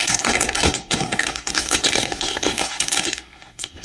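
Crinkly plastic packaging rustling as it is handled, a quick run of crackles that dies down a little over three seconds in.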